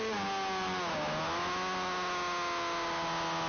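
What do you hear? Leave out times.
600cc supersport racing motorcycle engine at high revs, heard close from the bike itself.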